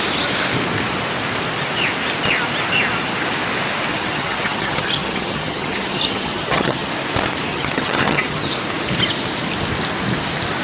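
Steady rush of running water from rain runoff flowing through waterlogged fields after a heavy downpour. A few short bird chirps and several sharp clicks come over it, the strongest clicks about six and a half and eight seconds in.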